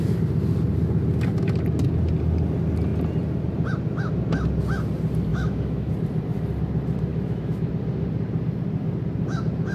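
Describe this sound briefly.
A steady low hum throughout, with a crow cawing.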